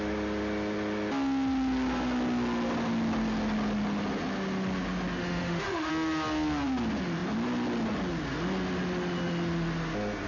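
Kawasaki ZX-6R 636 inline-four engine revving hard on a dynamometer. It holds steady revs, jumps up about one and a half seconds in, and then drifts slowly down. Around the middle the revs swing up and down with a rushing noise, before it settles at a steadier, lower note.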